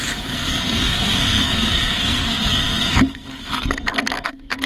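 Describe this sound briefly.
Air rushing over a homemade sugar rocket in flight, heard from a camera riding on it.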